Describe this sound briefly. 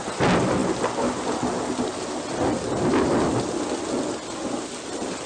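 Thunderstorm: steady rain with repeated rolls of thunder.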